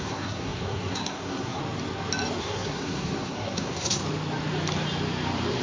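Eating from a ceramic soup bowl with a metal spoon: a few light clicks and clinks of the spoon, the loudest about three and a half seconds in, over a steady low murmur of background voices.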